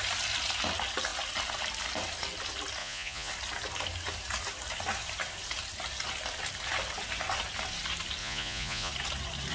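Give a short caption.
Fish steaks frying in hot oil in a pan.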